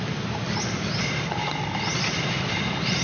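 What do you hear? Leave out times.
Outdoor ambience of repeated animal calls.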